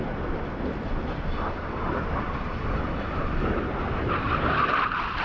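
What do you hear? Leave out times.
Jet noise from US Navy F-5N Tiger II fighters, powered by twin General Electric J85 turbojets, flying passes overhead.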